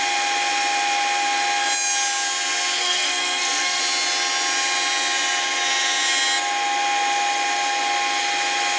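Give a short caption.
Shopsmith jointer running with a steady whine as a scrap pine 2x4 is face-jointed.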